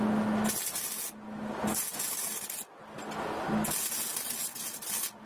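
MIG welder arc crackling in short stop-start runs while tack-welding a steel suspension bracket. Three bursts of bright sizzling, each about half a second to a second and a half long, alternate with a steady low hum.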